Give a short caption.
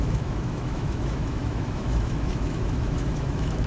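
Steady low rumble of a vehicle running.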